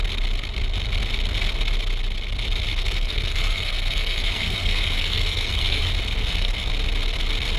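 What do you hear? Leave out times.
Car driving at speed around a race track, heard through a camera mounted on the outside of the car. A steady, loud rush of wind on the microphone sits over the engine and tyre noise.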